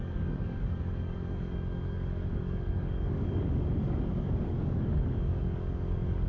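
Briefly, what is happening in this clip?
Wind rushing over the microphone of a moving Honda Vario scooter, with the scooter's engine and belt drive running steadily at cruising speed underneath, and a thin steady high tone.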